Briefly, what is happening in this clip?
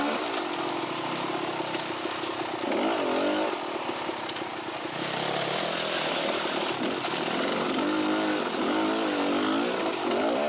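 Beta X-Trainer two-stroke dirt bike engine, revving up and falling back over and over as the bike is ridden along a trail.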